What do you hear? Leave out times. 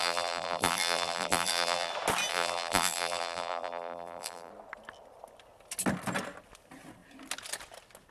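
Competition gunfire with steel targets clanging and ringing as they are hit.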